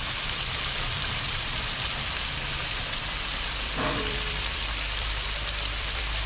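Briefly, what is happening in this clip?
Fish frying in hot oil, a steady sizzle with a few light clicks along the way.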